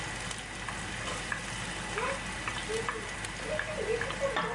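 Diced onion, zucchini and carrots sizzling as they are scraped off a plate with a wooden spatula into hot avocado oil in a stainless steel pot, with a steady hiss and a few light scraping clicks.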